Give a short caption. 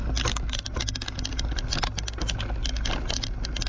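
Mountain bike riding fast down a dirt forest trail: constant rattling and knocking from the bike over the rough ground, over tyre noise and a heavy wind rumble on the action camera's microphone.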